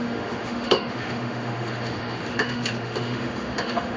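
A metal fork clinking and scraping against a dinner plate a few times, the sharpest clink about a second in, over a faint steady low hum.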